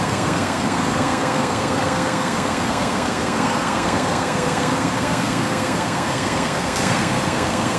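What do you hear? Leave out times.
Steady running noise of a NON Food Machinery shrimp cooking line in operation: motors, conveyor belts and water spray bars together, with a faint steady hum under the noise.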